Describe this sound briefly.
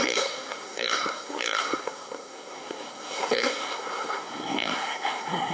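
A pink plush pig squeeze toy honks as a wire fox terrier bites down on it.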